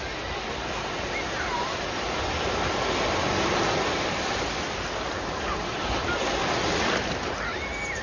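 Small sea waves breaking and washing up a sandy shore right at the microphone, a continuous rush of surf that swells loudest about two and a half to three and a half seconds in as a wave breaks into foam, and surges again near the end.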